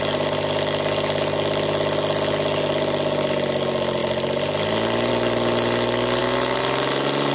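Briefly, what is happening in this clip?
A few faint clicks and a faint, evenly repeating high beep.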